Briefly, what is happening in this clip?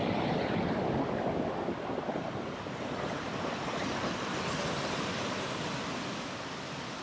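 River water rushing over rapids in a rocky gorge.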